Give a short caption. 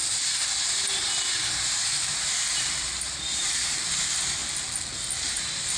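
Jowar dosa batter sizzling on a hot cast iron dosa tava as it is poured and spread in a spiral with a ladle.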